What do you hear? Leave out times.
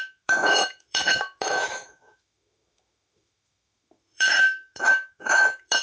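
Hard object clinked repeatedly, each clink ringing at the same pitch.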